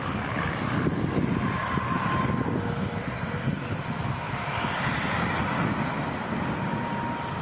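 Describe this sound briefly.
Lockheed CC-130J Hercules's four Rolls-Royce AE 2100 turboprop engines running on the ground, a steady deep drone of engines and propellers.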